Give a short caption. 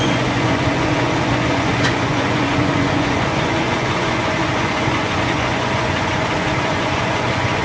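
McNeilus concrete mixer truck's diesel engine running steadily while the drum turns.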